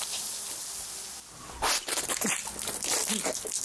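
Freshly opened aluminium energy-drink can fizzing, a steady hiss for about a second and a half, followed by a string of short, irregular sounds.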